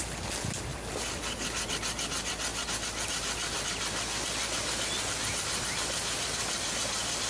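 Sawing through a live yaupon branch: quick, even back-and-forth strokes start about a second in and stop near the end, after a couple of sharp clicks at the start.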